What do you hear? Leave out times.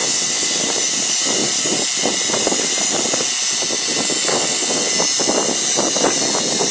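Prestressing strand pusher machine running loudly: its electric motor and drive rollers feed a steel strand into the duct, a steady whirring over irregular rattling of the strand.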